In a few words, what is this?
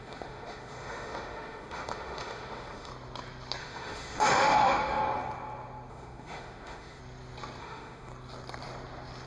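hockey puck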